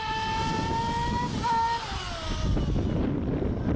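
Nitro RC buggy's small glow-fuel engine running at high revs, its pitch climbing slowly, then falling away about one and a half seconds in; a rougher, lower noise follows near the end.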